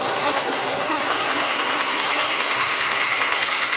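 Drill press motor running while a Forstner bit bores into a pine block: a steady motor hum under a dense, even cutting noise.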